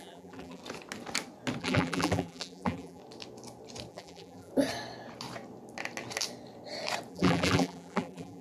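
Plastic piping bags of icing crinkling and rustling as they are handled and squeezed, with scattered small clicks and two louder rustles, about two seconds in and about seven and a half seconds in.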